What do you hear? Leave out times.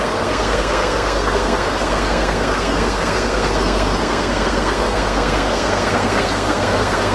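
Aquarium water bubbling and trickling steadily from air stones and filters, over a steady low hum of pumps.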